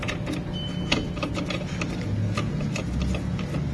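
Light, irregular metal clicks and taps from hand tools working the bolts on a centrifugal pump's steel stand, over a steady low hum.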